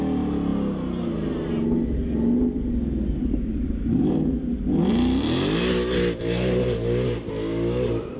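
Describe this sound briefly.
Whipple-supercharged Ford Mustang GT's V8 idling.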